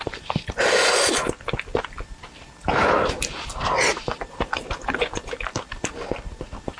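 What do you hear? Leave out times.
Close-miked eating sounds: wet chewing and smacking mouth clicks while eating soft chunks from a chili-oil stew.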